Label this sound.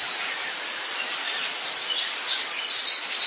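bird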